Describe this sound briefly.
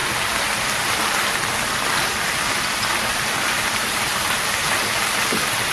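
Diced bell peppers, cabbage and onion sizzling steadily with black beans in a hot stainless-steel pan.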